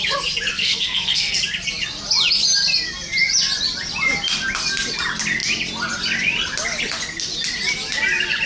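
White-rumped shama singing a fast, varied run of whistles and chirps among other birds' calls, with sharp clicks here and there.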